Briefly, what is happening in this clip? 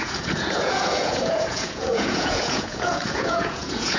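Two large mastiff-type dogs playing tug-of-war with a rope toy in snow, with low growls and scuffling throughout.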